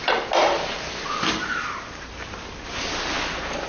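A few light clicks and knocks, with a faint rustle, from a person handling small gear by hand; the sharpest click comes about half a second in. The nibbler is not running.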